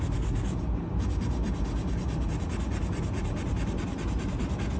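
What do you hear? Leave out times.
A colouring pencil rubbing steadily back and forth on paper as the drawing is shaded in.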